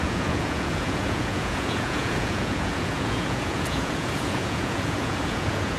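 Steady, even rushing noise with no distinct events, holding at one level throughout.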